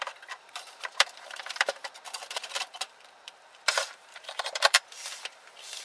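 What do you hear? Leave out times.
Clicks, taps and rattles of circuit boards, wiring and the sheet-metal chassis of an opened Denon AVR-2802 receiver being handled during reassembly.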